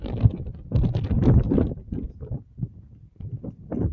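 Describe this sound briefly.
Gusty wind buffeting a microphone.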